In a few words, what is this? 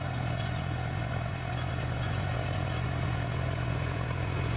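tractor engine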